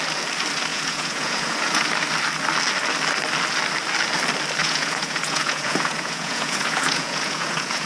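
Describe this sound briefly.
Mountain bike tyres rolling and crunching over dry dirt and loose gravel on singletrack, a steady rushing noise with many small clicks and rattles from the bike over the bumps.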